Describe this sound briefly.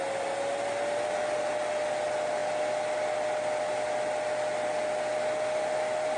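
Treadmill DC motor running unloaded and overdriven past its roughly 180-volt rating. Its whine rises in pitch as the speed controller is turned up to about 300 volts, holds steady.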